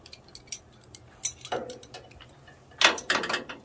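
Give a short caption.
Scattered sharp metal clicks and clinks of hand wrenches being handled and set against the bandsaw mill's steel frame.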